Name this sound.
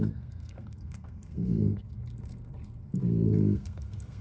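dog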